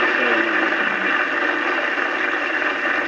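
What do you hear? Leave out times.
Audience applauding in a large hall, a steady wash of clapping.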